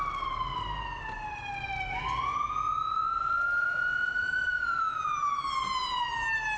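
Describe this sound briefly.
Emergency vehicle siren sounding a slow wail.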